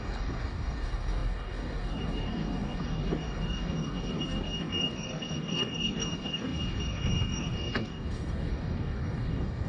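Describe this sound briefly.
Steady road traffic noise heard while riding a bicycle through city streets, a dense rumble and hiss with wind on the microphone.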